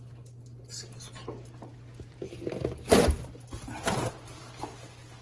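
A few short knocks and scrapes, the loudest about three seconds in, over a steady low hum.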